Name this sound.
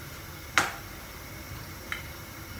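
kitchen knife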